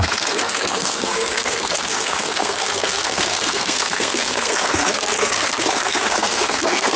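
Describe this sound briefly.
Water pouring steadily from a spout into a wooden trough, growing a little louder.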